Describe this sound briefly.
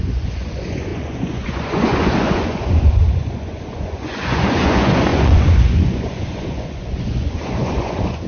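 Small sea waves washing up onto a fine pebble beach and drawing back.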